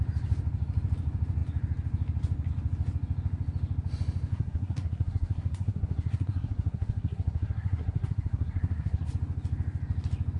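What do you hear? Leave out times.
A small engine running steadily at idle, a low even drone throughout.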